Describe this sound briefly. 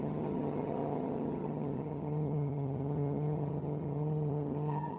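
A 1995 Ford F-150's 5.0 V8 running at idle, a steady engine note whose pitch wavers slightly up and down.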